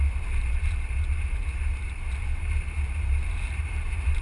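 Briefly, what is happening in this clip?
A vehicle driving along an unpaved gravel road: a steady low rumble of wind buffeting the microphone outside the vehicle, with road and tyre noise under it.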